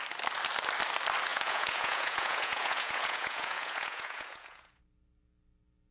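Audience applauding with dense clapping that is cut off abruptly about four and a half seconds in. A quiet steady hum follows.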